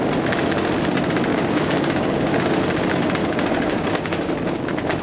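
Shelbourne Powermix Pro Express diet feeder's slatted discharge conveyor belt running: a steady mechanical noise with a fast, even rattle, which drops away just before the end.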